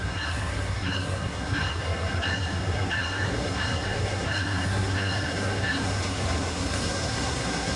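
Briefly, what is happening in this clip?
VIA Rail GE P42DC diesel locomotive No. 909 passing at the head of a passenger train: a loud, steady engine rumble with the noise of the wheels on the rails.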